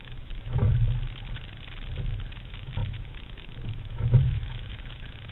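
Water rushing past a single racing scull, with wind on the deck-mounted camera's microphone, and a dull surge about four times as the sculls take short strokes.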